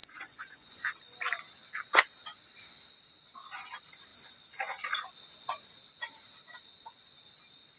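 Steady high-pitched insect drone, with faint scattered rustles and light knocks and a sharper knock right at the start.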